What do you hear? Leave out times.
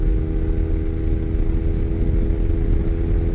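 Kawasaki Ninja 250 motorcycle engine running at a steady speed on the highway, heard from the rider's seat under a heavy rush of wind on the microphone.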